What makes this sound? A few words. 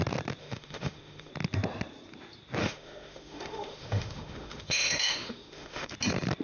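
cat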